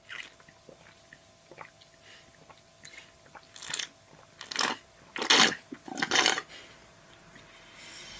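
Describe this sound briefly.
Water dripped from a drinking straw onto a waterproof pig-leather hat: scattered small taps and splats.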